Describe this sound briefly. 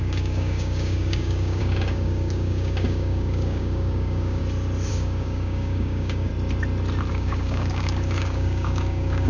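Brewed coffee dripping and trickling from a pour-over filter into a glass carafe, over a steady low hum.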